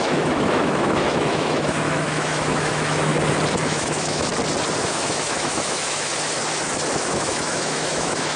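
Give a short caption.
Small motorboat running at speed through choppy sea: a steady rush of wind buffeting the microphone and water spraying off the hull.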